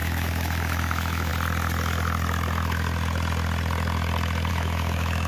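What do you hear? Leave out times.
Water gushing from a borewell's discharge pipe and splashing onto the ground, over the steady hum of an engine running the alternator that powers the submersible pump. This is a test run to check the borewell's yield.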